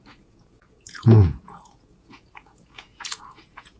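Close-miked chewing of food, with wet mouth clicks and smacks, a short hummed sound falling in pitch about a second in, and a sharper crackly smack a little after three seconds.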